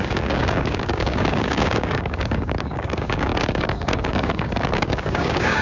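Heavy wind buffeting on a phone microphone held at the window of a moving car, over the car's road and engine noise: a loud, rough, steady rush.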